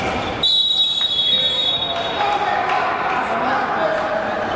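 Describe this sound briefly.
Handball being played in an echoing indoor sports hall: the ball bouncing on the court amid many players' and spectators' voices.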